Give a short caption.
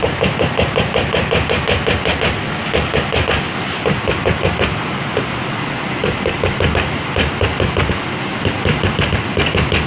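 Graphite pencil hatching on drawing paper.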